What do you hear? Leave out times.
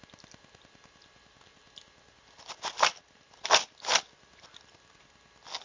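Oh!Gamja potato snack sticks bitten and chewed close to the microphone: irregular crisp crunches.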